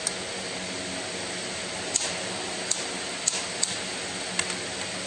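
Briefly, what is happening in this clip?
About ten light, high-pitched clicks and ticks, scattered unevenly, from a torque wrench being handled on a timing-gear bolt of a diesel engine, over a faint steady hum.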